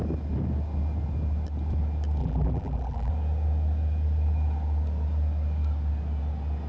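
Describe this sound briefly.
Tank engines running as the tanks drive across a field: a loud, steady low drone.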